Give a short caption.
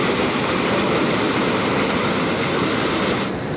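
Water pouring through the open sluice gates of a river dam: a loud, steady roar.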